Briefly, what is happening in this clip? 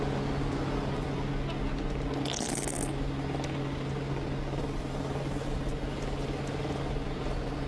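A steady low motor hum, like an idling engine.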